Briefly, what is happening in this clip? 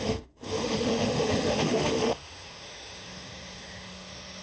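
A run of short woodworking-shop sounds.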